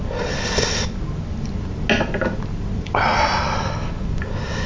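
A man breathes hard through his mouth in three hissing breaths, one near the start, one about three seconds in and one near the end, with two sharp clicks between them. He is panting against the burn of Carolina Reaper pepper in his mouth.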